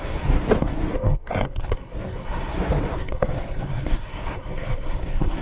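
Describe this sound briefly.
Wind buffeting a board-mounted camera's microphone, loud and uneven, mixed with the rush and scrape of a snowboard running fast over snow.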